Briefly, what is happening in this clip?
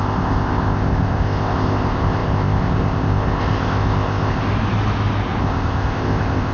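Busy city road traffic.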